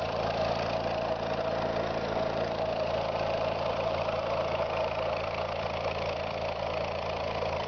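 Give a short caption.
An engine running at a steady idle, its even hum holding the same pitch and level throughout.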